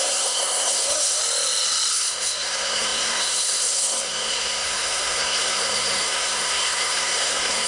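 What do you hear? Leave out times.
Draper variable-speed mini wood lathe running, with sandpaper held by hand against the spinning wood cylinder: a steady sanding hiss over the lathe motor's whine.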